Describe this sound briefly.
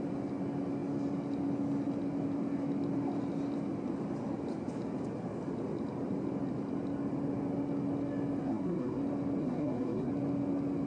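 Steady low hum of a cruise ship's machinery.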